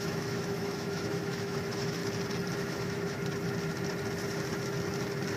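Steady running noise of a vehicle heard from inside its cabin: an even hum with a constant tone that does not change.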